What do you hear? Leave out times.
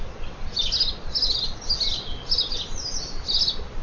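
Small birds chirping and singing: a continuous run of short, high calls and quick little trills, several birds overlapping.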